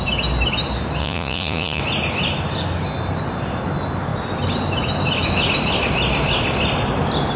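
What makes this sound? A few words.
bird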